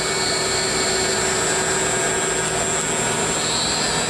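HSD router spindle on a 2002 Motion-master SB-55X CNC router running at high speed and cutting a curved part: a steady high whine over a constant rushing hiss.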